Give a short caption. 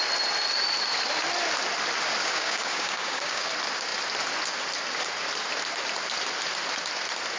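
Congregation applauding.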